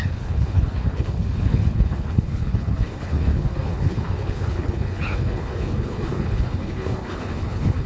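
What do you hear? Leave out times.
Wind buffeting the microphone throughout, with five short, high calls from birds over it, each sliding downward in pitch.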